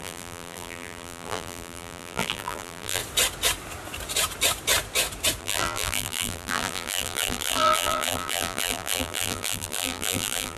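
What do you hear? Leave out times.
Hands scrubbing a raw pig's leg with salt in a stainless steel bowl.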